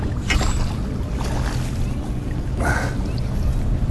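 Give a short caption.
Water rushing along a kayak in strong river current, with a few small knocks and clicks.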